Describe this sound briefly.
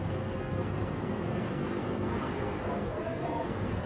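Steady street traffic noise from cars passing and idling, with indistinct voices in the background.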